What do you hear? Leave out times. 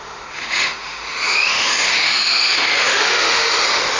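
Motors and drivetrains of 3D-printed radio-controlled cars whining as they speed up and slow down, the pitch rising and falling.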